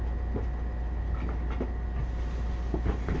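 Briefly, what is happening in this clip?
A handful of short knocks and clicks from objects being handled, among them a plastic cooler box and its lid being touched and moved.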